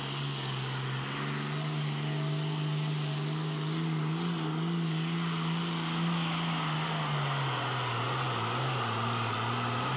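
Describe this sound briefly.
Diesel engine of a modified pulling tractor running at full power as it drags the weight-transfer sled, black smoke pouring from its stack.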